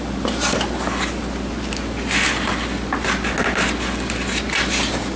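Paper pages of a book being handled and turned: faint, scattered rustles and taps, with the sharpest snaps about three and a half and four and a half seconds in.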